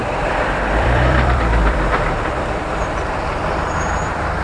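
Fire engine's engine running with a steady rumble, swelling louder and deeper for about a second shortly after the start.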